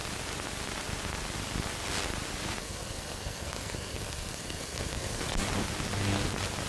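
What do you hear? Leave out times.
Steady hiss of a silent newsreel soundtrack.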